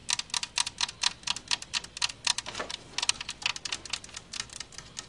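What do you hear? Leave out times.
Long acrylic fingernails tapping rapidly, first on a hard plastic helmet shell.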